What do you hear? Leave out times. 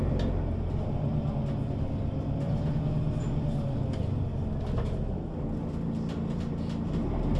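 Mercedes-Benz O 530 Citaro Facelift city bus's diesel engine running as the bus drives.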